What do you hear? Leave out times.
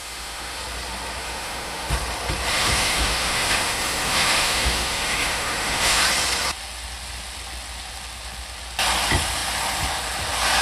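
Sliced shiitake mushrooms sizzling in a hot wok while a spatula stirs and scrapes them.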